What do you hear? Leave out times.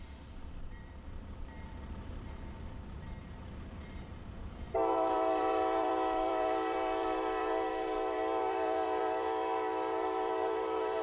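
Locomotive air horn of a Norfolk Southern GE AC44C6M sounding two long blasts, a chord of several steady tones, as the train approaches a grade crossing.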